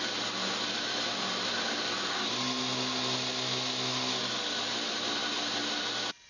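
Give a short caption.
Knifemaker's belt grinder grinding a high-carbon steel bar flat to take down its thickness: a steady, loud grinding hiss over the motor's hum, which shifts in pitch as the bar is pressed to the belt.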